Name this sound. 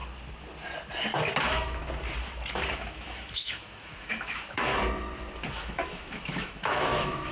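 bottle and cutlery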